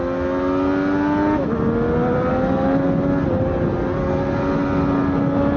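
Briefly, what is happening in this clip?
A motorcycle engine being ridden hard through the gears. Its pitch climbs and falls over and over, with sudden jumps at the gear changes.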